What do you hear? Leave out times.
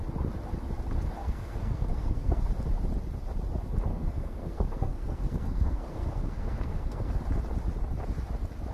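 Steady wind buffeting the microphone of a camera on a fast-moving electric mountain bike, with the rumble of its tyres rolling on a gravel road.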